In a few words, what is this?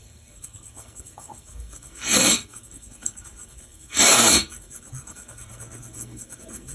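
breath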